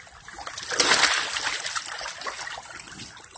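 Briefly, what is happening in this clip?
A packed crowd of catfish thrashing and splashing at the water's surface, a busy wet spatter of slaps and sloshes.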